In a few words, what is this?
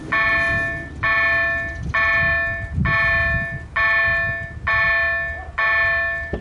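level crossing bell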